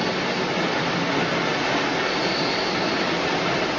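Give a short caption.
Steady, even machine noise of a running french fries production line, a hiss and hum of motors, conveyors and water in the processing tanks.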